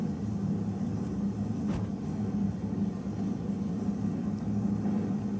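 Steady low roar while a hot steel blade is quenched in a bucket of oil, with one sharp clink about one and a half seconds in.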